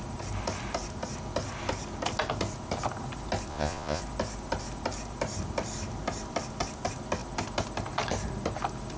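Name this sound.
computer input device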